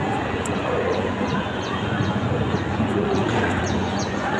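A small bird chirping repeatedly outdoors, short high chirps about two a second, starting about a second in, over a faint steady low hum.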